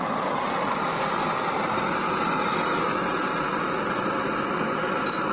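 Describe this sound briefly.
Gas torch burning with a steady rushing noise, keeping a copper soldering iron hot while a radiator tank seam is soldered, with a few faint clicks and scrapes of the iron on the metal.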